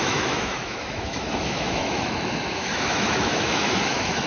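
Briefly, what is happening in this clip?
Small Baltic Sea waves breaking and washing up the sandy shore.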